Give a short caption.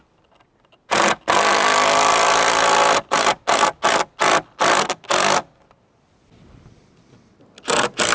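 Power drill driving a screw into wood.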